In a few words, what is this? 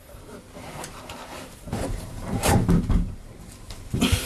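steel rod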